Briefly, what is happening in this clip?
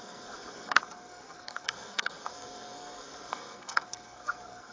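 Handling noise of a handheld camera: scattered sharp clicks and taps.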